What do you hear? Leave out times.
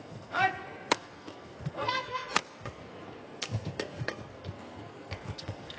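Badminton rally: sharp cracks of rackets striking the shuttlecock.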